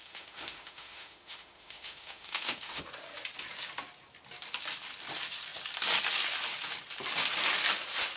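Plastic stretch-wrap film being peeled and pulled off a wheel: a run of crinkling and crackling that grows busiest and loudest from about five and a half seconds in.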